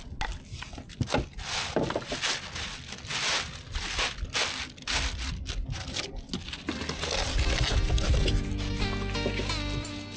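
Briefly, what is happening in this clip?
Ice cubes tipped and shifted over fish in a styrofoam cooler, clinking and crunching in irregular bursts.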